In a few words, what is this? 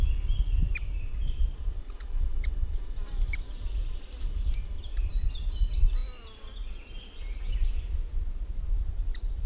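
wind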